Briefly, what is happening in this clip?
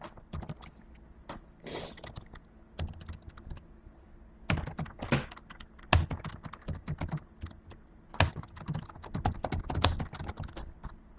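Typing on a computer keyboard: rapid, irregular key clicks in bursts with short pauses between them.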